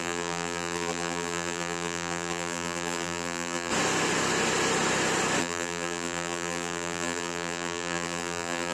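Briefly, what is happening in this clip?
Chipper shredder's small engine running steadily, shredding leafy tea branches fed into the hopper.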